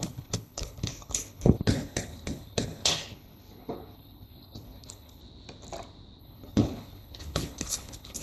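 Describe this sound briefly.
A metal fork mashing and whisking banana and egg into pancake batter in a plastic mixing bowl, with quick runs of clicks and taps against the bowl and a few louder knocks.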